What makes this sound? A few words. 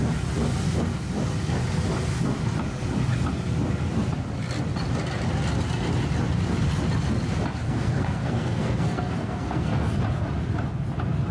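steam train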